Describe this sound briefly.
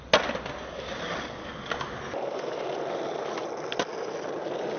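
Skateboard on street pavement.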